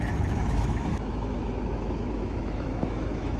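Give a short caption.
Sleeper bus engine running, a steady low rumble.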